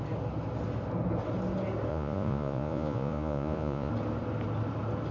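Tram running along the street, heard from inside the passenger cabin: a steady low hum over rolling wheel-on-rail noise.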